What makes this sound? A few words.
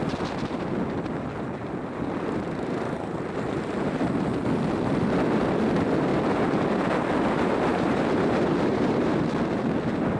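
motorcycle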